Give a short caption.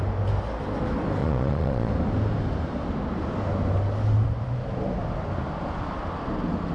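City road traffic.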